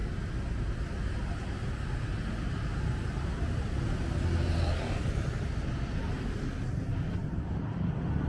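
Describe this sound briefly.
Busy city street traffic: a steady rumble of motor scooters and cars passing close by.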